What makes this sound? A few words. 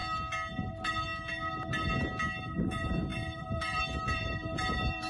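church bell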